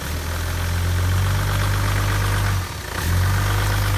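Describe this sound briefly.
Pickup truck engine running at low speed as the truck creeps forward onto a wooden block pressing down on a trailer tire to break its bead.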